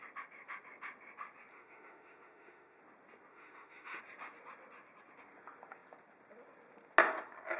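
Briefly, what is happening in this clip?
Pug puppy panting and moving about, with light metallic clicks and clinks from the round metal tag on its collar and its claws on a hard floor. Three sharper knocks stand out.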